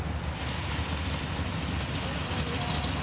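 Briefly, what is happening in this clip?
Classic cars driving past slowly in a line, their engines running with a steady low rumble.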